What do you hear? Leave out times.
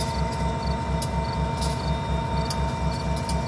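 Diesel locomotive idling close by: a steady, rapid low throb from the engine with a constant whine above it.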